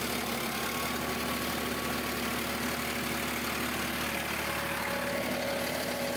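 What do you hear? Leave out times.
Farmtrac 60 Powermaxx tractor's three-cylinder diesel engine running steadily at about 1500–1600 rpm, pulling an 18-disc harrow in first high gear. It holds its revs under the load, dropping barely 100 rpm.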